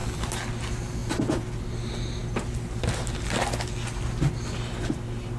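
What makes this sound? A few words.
cardboard boxes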